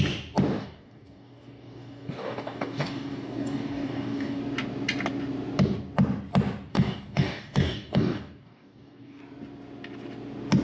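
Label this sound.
hammer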